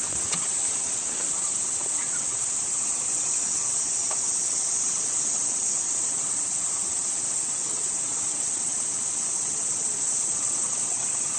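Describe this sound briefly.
Steady, high-pitched chorus of insects, unbroken.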